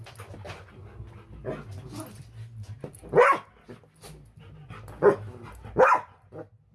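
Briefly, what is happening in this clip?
Two dogs, a Labradoodle and a Schnauzer mix, play-fighting, with several short, sharp barks and yips scattered through.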